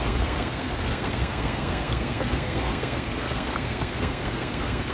Soundscapes > Nature
STORM-Samsung Galaxy Smartphone Heavy Rain, Rumbling Thunder, Two Loud Rumbles Nicholas Judy TDC
Heavy rain and thunder rumble. Two loud rumbles.
rain, loud